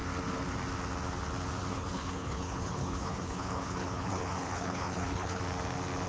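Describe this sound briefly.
Ultralight aircraft's propeller engine running at a steady speed, a loud even drone that holds its pitch throughout.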